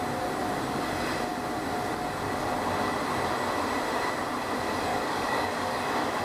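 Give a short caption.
Running sound of a Nishitetsu 5000 series resistor-controlled electric train, heard from inside the car at speed: a steady rumble of wheels on rail with a steady whine from the traction motors.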